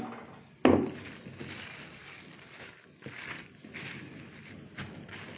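Polythene sheet rustling and crinkling as it is folded over and pressed onto a sesame-and-jaggery mixture on a wooden board, with two sharp knocks near the start, the second, about half a second in, the loudest.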